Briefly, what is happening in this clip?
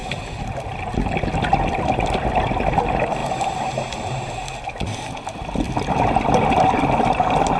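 A scuba diver breathing through a regulator underwater.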